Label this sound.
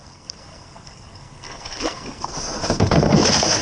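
fish splashing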